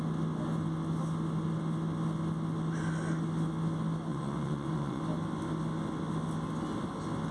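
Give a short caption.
Jet airliner cabin noise while taxiing.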